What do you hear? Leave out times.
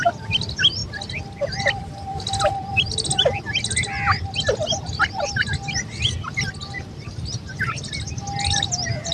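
Young grey francolins chirping as they forage: a dense, constant scatter of short, high chirps and peeps from several birds.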